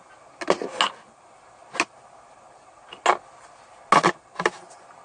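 About six light, separate clicks and knocks from a ceramic jar being handled and turned over a candle flame to dry it after sterilising with alcohol. The loudest knock comes about three and a half seconds in.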